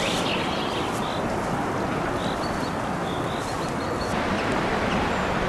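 Steady rush of a fast, shallow river running over stones, with small birds chirping above it: a short trill at the start, then a few single chirps. Near the end the water sound changes and loses its highest hiss.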